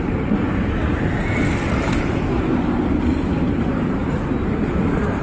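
Steady low rumble of background noise with no single distinct sound standing out.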